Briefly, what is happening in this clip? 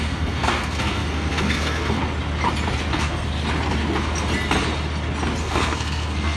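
Passenger train rolling slowly into the station, its wheels clicking and clanking over rail joints again and again above a steady low rumble.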